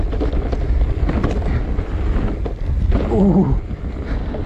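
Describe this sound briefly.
Electric mountain bike descending a rough enduro trail: tyres rolling over dirt and stones with frequent knocks and rattles from bumps, and wind buffeting the microphone.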